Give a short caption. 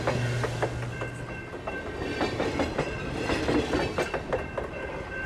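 Railroad passenger cars rolling past close by at track level, their wheels clacking over the rail joints.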